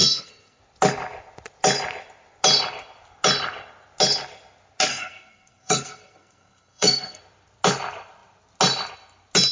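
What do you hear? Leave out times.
A machete chopping into a hard walnut branch.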